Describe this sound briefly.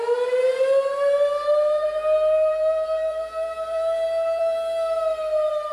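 Federal Signal 2001-SRNB outdoor warning siren sounding the attack signal.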